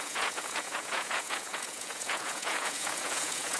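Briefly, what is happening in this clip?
Bicycle tyres rolling over loose gravel.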